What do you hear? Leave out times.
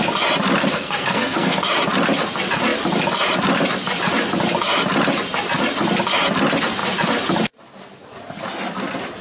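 Automatic terminal crimping machine running: a steady hiss with the mechanism clattering in an even, repeating cycle.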